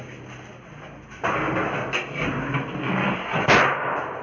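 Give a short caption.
A long metal ladle scraping and knocking against a large aluminium pot while cooked rice is stirred and fluffed.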